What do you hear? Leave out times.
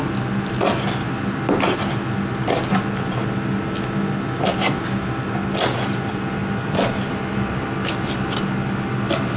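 Kitchen knife striking a plastic cutting board in irregular single chops as fish is sliced, about nine sharp knocks over a steady low hum.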